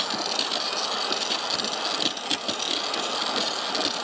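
Corded electric drill with a paddle mixer running steadily, stirring two-component water-based epoxy primer in a bucket: an even whirr of the motor with the liquid churning.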